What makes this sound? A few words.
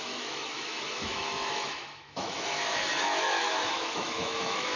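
nail gun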